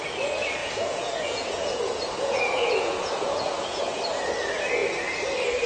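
Wild bird chorus: a steady series of low hooting calls, one after another, under higher bird whistles and chirps.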